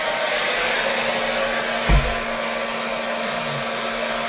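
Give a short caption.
Handheld hair dryer running steadily, blowing warm air over a wet Labrador retriever's coat.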